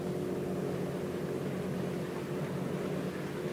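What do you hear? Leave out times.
Model train running along the layout's track.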